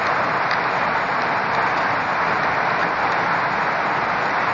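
A steady hiss runs throughout. Over it come a few faint ticks, and one sharper click near the end, as a small precision screwdriver works a tiny screw out of a camcorder's casing.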